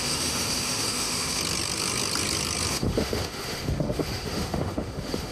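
Steady running noise of a sailboat's engine under way. About two and a half seconds in it changes abruptly to gusts of wind buffeting the microphone.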